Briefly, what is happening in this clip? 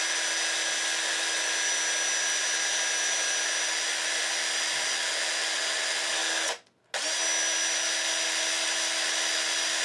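Cordless drill running steadily, spinning a barrel trimmer's shaft while 150-grit sandpaper is held against it to clean the crud off the shaft.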